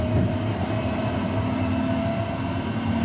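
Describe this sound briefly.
Hankyu new 1000 series EMU accelerating, heard inside the passenger car: the Hitachi permanent-magnet synchronous traction motors and their inverter give several whining tones that rise slowly and steadily in pitch over the running rumble, getting louder as speed builds.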